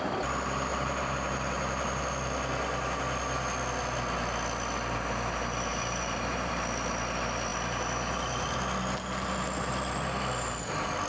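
Diesel engine of a John Deere wheel loader running: a steady low engine hum with a thin high whine over it. It sets in about half a second in.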